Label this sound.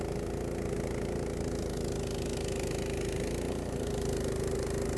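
snowblower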